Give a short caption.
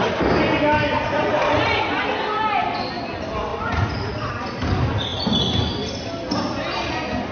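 Basketball being dribbled and bouncing on a hardwood gym floor, with players and spectators calling out in a large, echoing gym.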